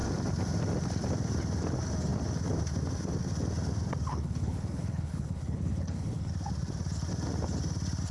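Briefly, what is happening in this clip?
Motorcycle engine running steadily at cruising speed, heard from the pillion seat of the moving motorcycle, with a low even drone and road and wind noise.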